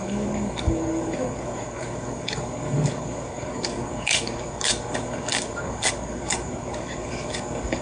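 Chewing a crunchy puffed prawn cracker (keropok), with a run of about six sharp crunches between four and six and a half seconds in and fainter ticks of chewing around them.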